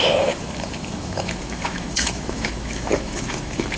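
Close-up mouth sounds of eating a Georgian khinkali dumpling dipped in sauce: a bite at the start, then quiet chewing with a few sharp wet clicks, the loudest about two seconds in.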